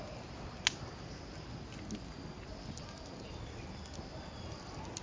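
Wood fire of burning sticks crackling: scattered sharp snaps, with one loud crack about a second in, over a faint steady high hiss.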